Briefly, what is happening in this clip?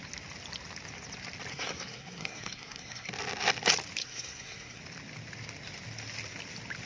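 Water sloshing and splashing as a large fish moves through a shallow, grassy puddle.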